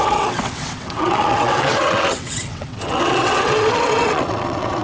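Electric motor and gear drive of a scale RC crawler whining in three bursts as the throttle is worked on a steep dirt climb. The pitch rises and falls with the throttle, and dips between the pushes.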